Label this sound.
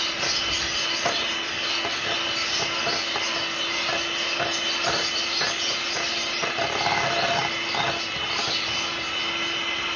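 whisking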